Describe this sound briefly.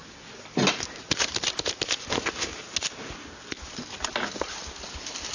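A fabric clasp purse with a brass kiss-lock frame being handled: cloth rustling and a string of sharp clicks and knocks.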